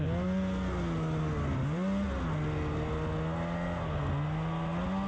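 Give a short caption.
Turbocharged Lynx snowmobile engine running hard under throttle in deep powder. Its pitch dips and climbs back several times as the rider lets off and gets back on the throttle through turns.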